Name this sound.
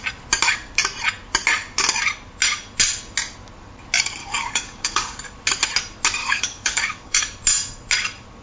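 spatula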